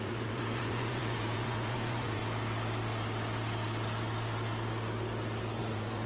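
Diesel engine of heavy farm machinery running steadily at constant speed, with a strong, even low hum.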